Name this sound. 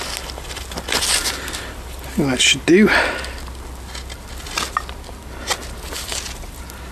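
whittling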